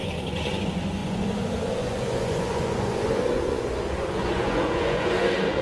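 Supercharged V8 of a Vauxhall VXR8 Bathurst S accelerating hard away from a standstill. The exhaust note stays loud and steady.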